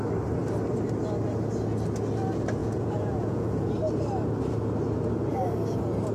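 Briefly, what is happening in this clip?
Airliner cabin noise in flight: a steady drone of engines and air, strongest in a low hum.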